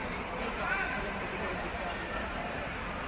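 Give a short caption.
Basketball dribbled on a hardwood court under the chatter and shouts of a crowd in a large arena.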